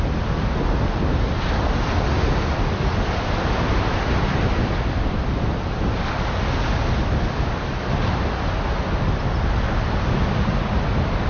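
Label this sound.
ocean surf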